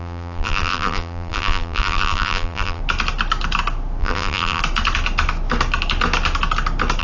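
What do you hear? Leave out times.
Typing on a Machenike K600 mechanical keyboard with Alpha Brown switches and PBT keycaps: rapid key clicks in runs, broken by short pauses.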